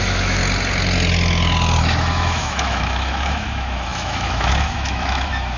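Ford farm tractor's diesel engine running steadily while it pulls a seven-disc plough through field stubble.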